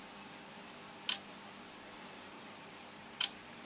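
Relay on a Neff washer-dryer control board clicking twice, about two seconds apart, as the powered faulty board cycles, over a faint steady hum.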